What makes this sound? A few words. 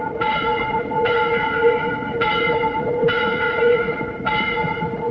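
bell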